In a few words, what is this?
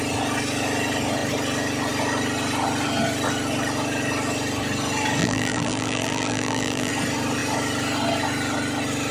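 boat engine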